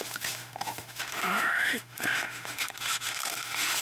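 Cardboard card box and foil trading-card pack handled and pulled apart: rustling, crinkling and scattered sharp clicks, with a brief breathy vocal sound about one and a half seconds in.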